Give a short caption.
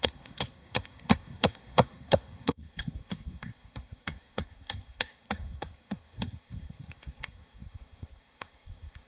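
Hatchet chopping into a stick laid on a log.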